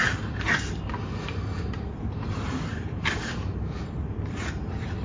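Brief soft scrapes and rustles as chopped coriander leaves are tipped into a bowl of mashed potato, about five short strokes spread through.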